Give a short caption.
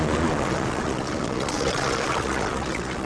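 Small waves washing up on a sandy beach.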